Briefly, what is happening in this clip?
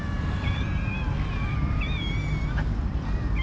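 A crowd of stray cats meowing over one another, many drawn-out cries overlapping, as they beg for the raw fish being carried. A steady low rumble runs underneath.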